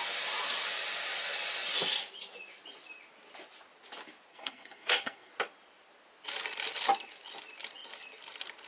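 Kitchen tap running water into an empty soup can, shut off suddenly about one and a half seconds in. Then small clicks and knocks of the can and utensils being handled, with one sharp click around four and a half seconds in.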